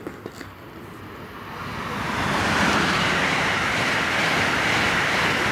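Amtrak Acela Express high-speed electric trainset passing through the station at speed: a rushing roar of wheels and air that builds over about two seconds and then holds loud as the cars go by.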